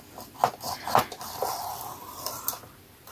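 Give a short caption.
A plastic folder tool scoring fold lines into cardstock on a grooved scoring board: several short, scratchy drags of the tool along the groove, with small clicks and taps as the card and tool are set in place between strokes.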